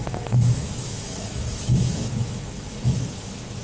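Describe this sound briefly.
Paratha sizzling on a hot iron tawa, a steady hiss.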